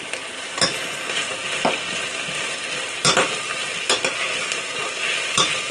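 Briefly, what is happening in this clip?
Onion, garlic and chopped drumstick pods sizzling steadily in hot oil in a pressure cooker, while a steel spoon stirs them, clinking and scraping sharply against the pot about a dozen times.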